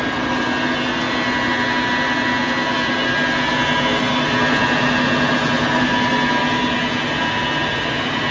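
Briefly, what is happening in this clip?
LeBlond Regal servo-shift engine lathe running under power, a steady mechanical hum with a constant gear whine from its headstock and feed gearing.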